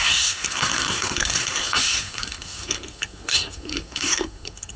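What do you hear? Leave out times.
Pages of a paperback book being turned and smoothed flat.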